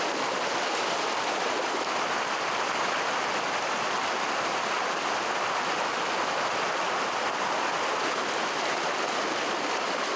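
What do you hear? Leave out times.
Rocky stream cascading over boulders in white water: a steady rush of water.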